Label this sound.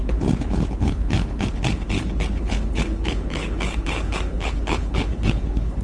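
phone case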